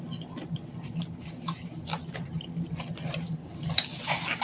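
Close-up chewing of flatbread pizza, faint and irregular small clicks and crackles of the mouth working the crust.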